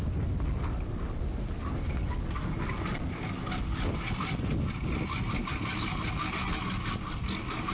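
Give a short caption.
Loud wind buffeting the microphone on a small boat in choppy water, a heavy rumble with irregular knocks and splashes of waves against the hull.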